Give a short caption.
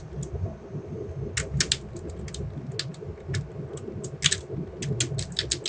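Computer keyboard typing: quick keystrokes in short irregular runs with pauses between them, over a low steady room hum.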